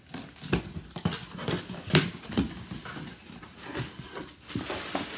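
Cardboard box being opened and handled: irregular rustling, scraping and knocking with no steady rhythm.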